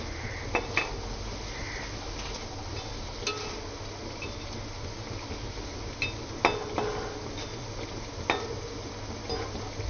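Ash gourd leaf fritters frying in hot oil in a wok, a steady sizzle, with a perforated metal spatula clinking against the pan several times.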